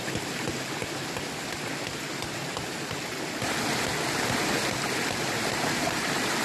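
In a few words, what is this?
bark in water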